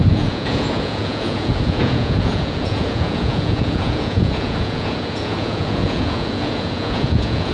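Steady factory machinery din: a dense churning rumble with a continuous high whine, and faint clicks now and then.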